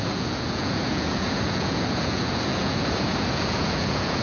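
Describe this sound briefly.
Niagara Falls: the steady, loud roar of the falling water.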